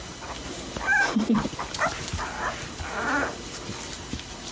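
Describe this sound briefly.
Three-week-old dachshund puppies squeaking and whimpering in short high calls.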